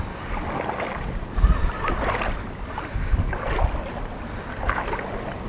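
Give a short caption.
Wind noise on the microphone, with scattered soft splashes and thuds of someone wading through mud and shallow water at a riverbank.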